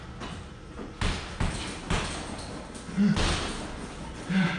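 Punches landing on a hanging heavy punching bag: several irregularly spaced thuds, louder in the second half, the loudest near the end.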